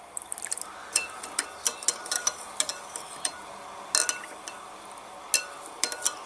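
Metal spoon stirring salt into water in a glass bowl, clinking and scraping against the glass at an irregular pace, several clinks a second, as the salt dissolves into brine.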